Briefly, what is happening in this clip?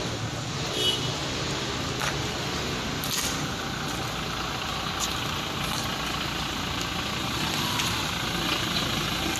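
Toyota Innova's 2GD-FTV four-cylinder turbodiesel running as the car drives slowly across a paved lot, heard from outside.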